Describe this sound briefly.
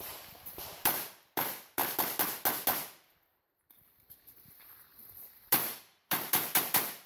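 Glock 34 9mm pistol firing rapid strings of shots, in pairs and quick runs of four to six, each a sharp crack with a short echo.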